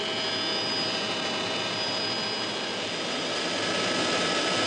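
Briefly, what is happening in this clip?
Helicopter in flight heard from inside the cabin: a steady turbine whine over a dense rotor and engine roar.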